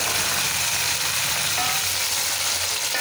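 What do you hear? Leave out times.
Raw chicken pieces and tomatoes frying in hot oil in an aluminium pot, a steady hiss of sizzling as they are stirred with a spoon: the meat has just gone into the hot oil with browned onions to be seared.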